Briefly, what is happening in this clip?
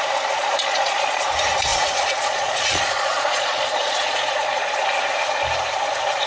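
Cubed pork fat sizzling as it starts to render in an enameled cast-iron Dutch oven. A metal slotted spatula scrapes and clinks against the pot a few times as the fat is turned up from the bottom.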